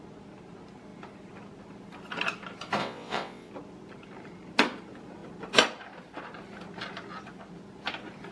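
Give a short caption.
Hands handling cables and a hard drive inside a PC case: scattered, irregular clicks, taps and rustles of plastic connectors and cable sleeves against the chassis, over a faint steady hum.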